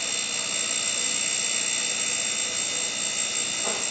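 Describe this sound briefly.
DAREX E90 end mill sharpener's CBN wheel grinding the secondary clearance angle on an end mill's flute.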